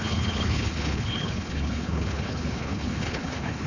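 A car engine running steadily, a low rumble, from a TV episode's soundtrack, with faint thin high tones in the first second and a half.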